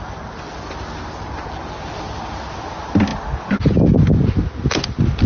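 Wooden beehive parts being knocked and scraped as the hive is opened. A run of low knocks starts about three seconds in, with one sharp click about four and a half seconds in.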